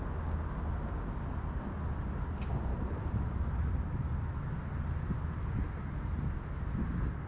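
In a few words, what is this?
wind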